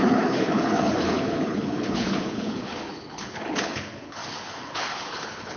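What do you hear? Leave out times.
Ring-type horizontal stretch wrapper running, its ring turning around a stack of tyres as it winds stretch film.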